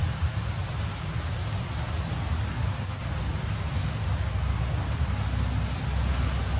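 Outdoor ambience: a steady low rumble, with a handful of short, thin, high chirps, several close together in the first half and one more near the end.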